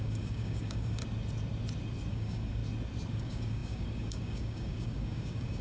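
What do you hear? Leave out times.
Wooden pencil tip scoring deep lines into soft craft foam: faint, irregular scratches and small clicks, with a steady low hum underneath.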